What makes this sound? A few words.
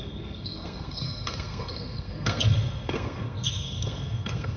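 badminton rally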